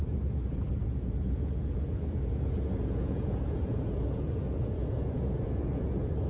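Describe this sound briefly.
Cabin noise of an Embraer E175 jet airliner landing.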